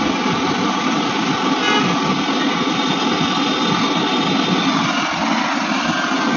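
Handheld gas torch on a screw-on canister burning steadily with a continuous rushing flame noise, heating an aluminium freezer evaporator pipe joint for soldering.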